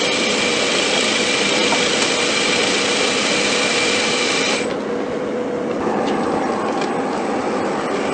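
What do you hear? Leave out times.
Small lathe running while it turns a piston blank: a steady machine whir with a high, even whine.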